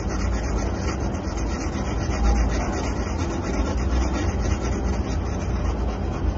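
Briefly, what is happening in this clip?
Graphite pencil scratching on paper in quick, continuous back-and-forth shading strokes.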